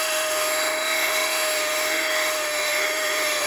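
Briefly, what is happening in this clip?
Narrow-belt file sander running at a steady speed, its orange abrasive belt grinding down a welded patch on the steel rear rail: a steady whine over the hiss of the belt on the metal.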